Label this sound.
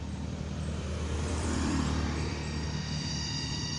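aircraft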